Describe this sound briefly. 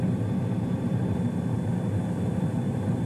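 2016 Carrier single-stage gas furnace running in heat mode, heard close to the lit burners: a steady low rumble with a faint steady whine over it. The burners are burning a steady blue, the sign of a furnace in good shape.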